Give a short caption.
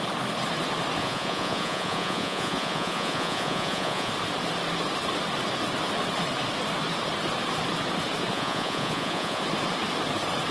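Mountain creek flowing, a steady, even rush of water that holds at one level throughout; the creek is running low.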